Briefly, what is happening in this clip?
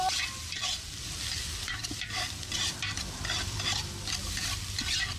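A metal spatula scrapes and clanks against a large metal pot as garlic, ginger and onions sizzle in hot oil over a wood fire, in quick repeated stirring strokes.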